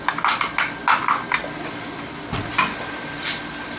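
Sharp plastic clicks of a toy RC transmitter's controls and switches being worked, about eight in quick irregular succession, then a few softer ones near the end. The mini truck doesn't respond because its on-off switch has been pushed off.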